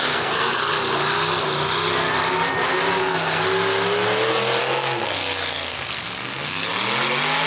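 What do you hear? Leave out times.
Mega mud truck engine on open upright headers, revving hard and falling back again and again as the truck throttles through the mud obstacle course.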